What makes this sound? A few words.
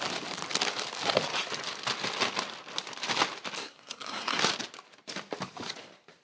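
plastic bag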